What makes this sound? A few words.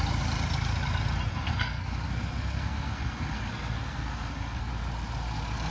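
tractor engine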